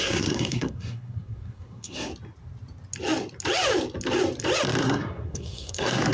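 Electric drill driving wood screws into the panels of a wooden speaker box in about six short bursts, its motor whine falling in pitch as each screw bites.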